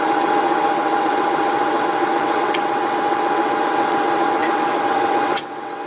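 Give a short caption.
Tractor's diesel engine idling steadily, with a constant whine over the engine note.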